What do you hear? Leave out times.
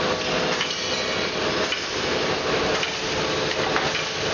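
Plastic bag making machine running: a steady, loud clatter of rapid, even knocks over a constant mechanical drone.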